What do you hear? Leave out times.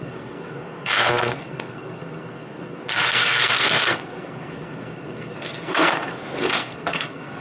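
Stick welding with a 6011 rod, tacking a piece back onto a broken-off bolt stub so it can be extracted. The arc crackles and sizzles in three runs.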